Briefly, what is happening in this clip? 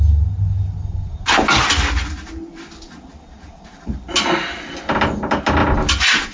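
Angle grinder with a cutting disc cutting through a 20 mm metal tube.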